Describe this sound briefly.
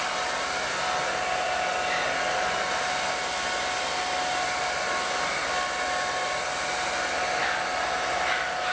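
Handheld hair dryer running steadily, blowing air over a wet dog's coat: a constant rush of air with a steady whine.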